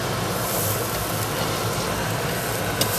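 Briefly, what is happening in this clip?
Charcoal grill fire with tteokgalbi (Korean short-rib patties) sizzling on the grate over it.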